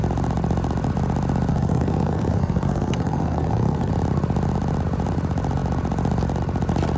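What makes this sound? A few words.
minibike engine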